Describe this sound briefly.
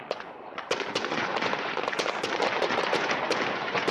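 Fireworks going off in a rapid barrage of sharp bangs and dense crackling.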